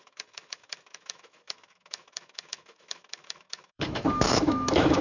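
A quick run of sharp typing clicks, about five a second, that stops about three and a half seconds in. Then room noise with two short beeps.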